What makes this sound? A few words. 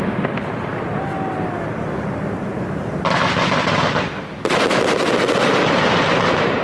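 fireworks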